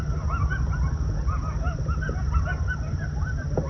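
A pack of coyotes yipping and howling together: many short rising-and-falling calls overlapping in a continuous chorus, over a steady low rumble.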